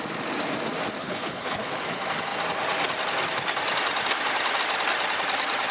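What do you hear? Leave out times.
Honda NC700X motorcycle's parallel-twin engine running under way, heard from an onboard camera with wind and road noise.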